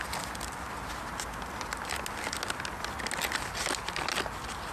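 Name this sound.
food pouch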